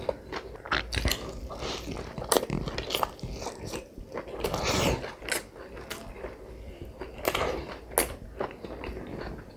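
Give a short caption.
Close-miked chewing and biting of a fried-fish sandwich: wet mouth clicks and soft crunches, irregular and continuous.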